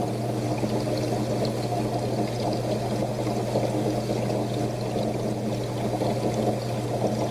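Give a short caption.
Aquarium filter running: water pouring and trickling back into the tank without a break, over a steady low hum.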